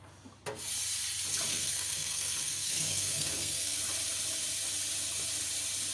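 Kitchen tap turned on under a second in, water running steadily into a sink.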